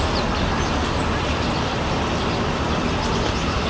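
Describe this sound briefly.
Steady outdoor background noise, a low hum, with faint high bird chirps now and then.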